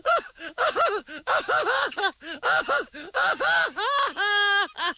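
A very high-pitched voice in quick syllables that rise and fall in pitch, with a few longer held notes near the end.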